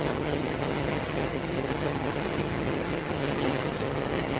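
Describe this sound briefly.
Steady running noise of an R42 subway car heard from inside the car as it travels along the track: an even rumble of wheels, running gear and car body.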